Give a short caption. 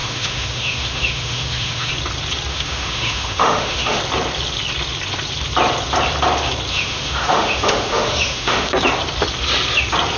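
Crunching and chewing of crispy batter-fried enoki mushrooms, in irregular clusters of bites.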